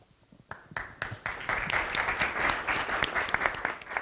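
Audience applauding: a few scattered claps about a second in, quickly building to steady applause.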